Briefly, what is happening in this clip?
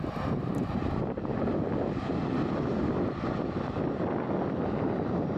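Airbus A320-family jet airliner's engines running at high thrust on the takeoff roll, heard from behind as a loud, steady rushing rumble.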